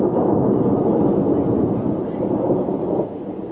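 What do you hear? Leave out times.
Thunder rumbling.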